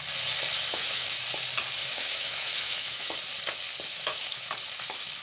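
Cashews and raisins sizzling in hot ghee in a kadai: a steady frying hiss dotted with small scattered clicks, with a wooden spatula stirring them near the end.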